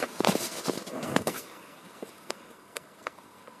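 Handling noise from a phone as it is moved and set in place: dense crackling rubbing and knocks on the microphone for about a second and a half, then a few faint separate clicks.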